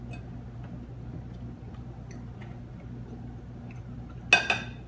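A few faint taps of a fork on a plate over a low steady room hum, then a sharp, ringing clink of a metal fork striking a ceramic plate about four and a half seconds in, with a smaller clink right after.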